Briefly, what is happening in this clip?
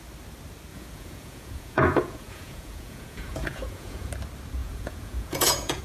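Kitchenware knocking and clinking on a counter during food preparation.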